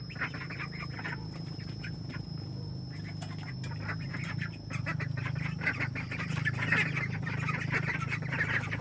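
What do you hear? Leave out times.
A flock of white domestic ducks quacking together in a continuous clamour.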